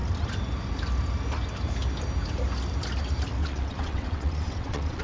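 Water lapping and trickling against a boat hull, over a steady low rumble of wind on the microphone.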